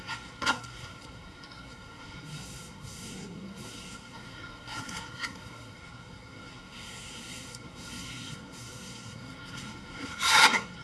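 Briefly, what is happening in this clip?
Foam brush rubbing wood stain onto the edges of a wooden plaque, a faint steady scrubbing. A few brief louder bumps from handling the board break in.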